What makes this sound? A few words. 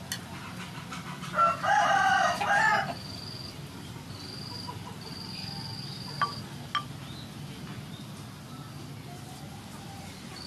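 rooster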